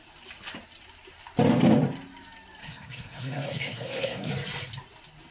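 Water running and splashing, starting with a sudden loud gush about one and a half seconds in and settling into a steadier flow that fades near the end.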